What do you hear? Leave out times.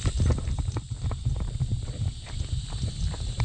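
Footsteps on a concrete sidewalk during a dog walk, a steady run of short hard steps.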